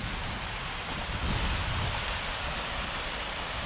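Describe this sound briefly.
Strong wind buffeting the microphone in rumbling gusts over the steady rush of a small waterfall cascading down rocks.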